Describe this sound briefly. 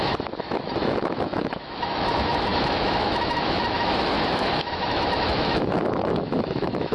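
A car driving on a gravel road: a loud, steady rumble of tyre and wind noise from the moving car, dipping briefly a couple of times.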